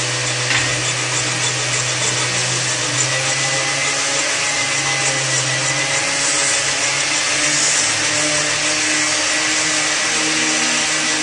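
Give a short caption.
A small electric motor running steadily with a whir and hum.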